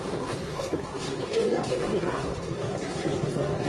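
A Métro train running in the station, a steady whine that stops about two and a half seconds in, over a crowd's footsteps and voices.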